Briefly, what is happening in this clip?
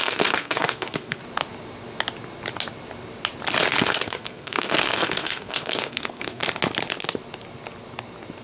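Clear polypropylene bread wrapper crinkling in irregular bursts as the packaged hot dog is handled and turned over, with short quiet pauses between.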